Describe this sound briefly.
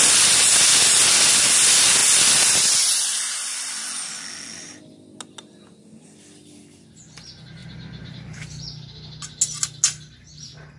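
Electric angle grinder with a sanding disc running against a steel blade.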